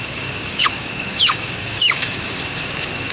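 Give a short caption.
Steady high-pitched drone of insects in the woodland. Over it come a few short, sharp squeaks.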